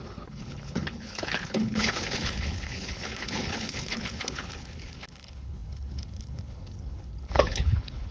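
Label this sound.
birds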